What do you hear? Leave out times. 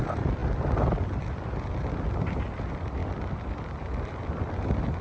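Wind buffeting the microphone: a dense low rumble that swells and drops in gusts.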